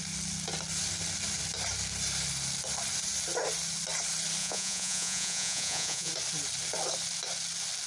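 Chopped okra frying and sizzling steadily in a metal kadhai, while a metal slotted spoon stirs it and scrapes against the pan in short, irregular strokes.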